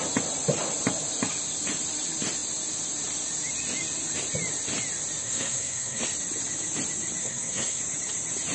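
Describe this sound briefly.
Steady high-pitched drone of forest insects.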